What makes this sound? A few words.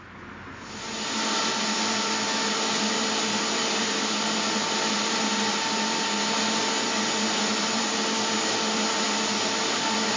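router and vacuum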